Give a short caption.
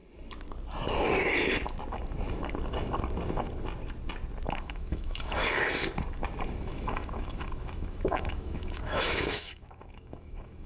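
Close-up eating sounds of spaghetti bolognese: chewing.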